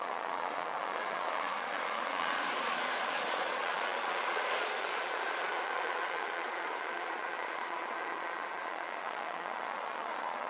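A train running on a nearby railway: a steady rumbling rush, with a high wheel squeal for a couple of seconds about two seconds in.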